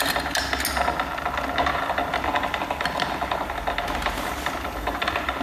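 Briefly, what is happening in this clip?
Small electric motor of a rotating display turntable whirring steadily, with scattered light clicks and taps as the diecast van is handled and picked up.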